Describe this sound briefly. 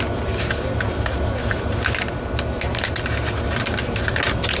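A small plastic parts bag crinkling and rustling as it is handled and opened to take out a replacement power transistor.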